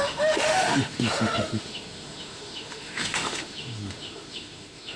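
Muddy pond water splashing as a pangasius catfish thrashes while held in the hands, with a couple of sharp splashes about half a second in and again past the middle. Short voices come in at the start, and small birds chirp in the background.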